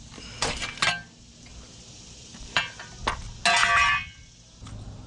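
Sharp clicks and knocks of plastic and metal car parts being pried and pulled loose by hand, with one louder, ringing metallic clatter about three and a half seconds in.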